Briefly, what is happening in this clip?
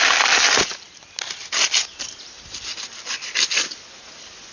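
Dry banana leaves and stalks rustling, crackling and tearing in irregular bursts as a banana plant is cut with a knife and its bunch is handled, with footsteps crunching through dry leaf litter.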